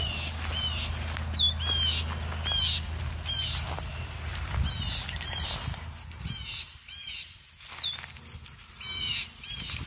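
Birds calling: short, bright chirps that sweep up and down, coming about once a second, with a gap near the middle. A low rumble sits underneath and fades about halfway through.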